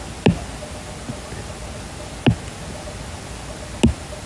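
Three sharp taps of a stylus on a tablet's glass screen, spread a second and a half to two seconds apart, over faint room tone.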